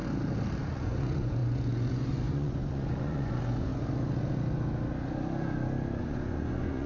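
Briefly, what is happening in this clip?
An ATV engine running steadily while riding a dirt trail. Its note rises and falls a little with the throttle.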